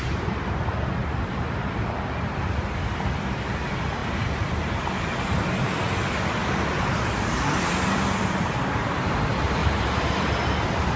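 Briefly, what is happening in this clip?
City street traffic rumbling steadily beneath an elevated freeway.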